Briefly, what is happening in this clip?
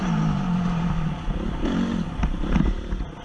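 2014 Honda CRF250 motocross bike's single-cylinder four-stroke engine revving, its pitch rising and falling again and again with the throttle and gear changes, with rumble and scattered knocks from the rough track, heard from a helmet camera.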